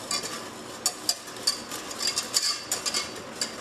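Wire whisk stirring milk in a saucepan: its wires click and scrape against the pot in quick, irregular strokes.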